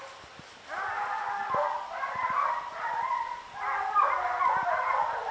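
A pack of bear hounds bawling and baying together, several voices overlapping, with a brief lull near the start. The hounds are bayed up at a tree, their tracking collars reading 'treed'.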